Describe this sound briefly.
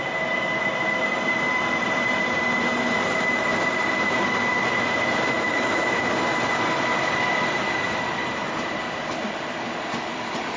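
ICE high-speed train departing.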